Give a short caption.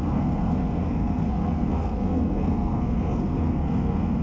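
Wind rushing over the microphone of a camera on a moving road bike, with tyre and road noise, a steady low rumble.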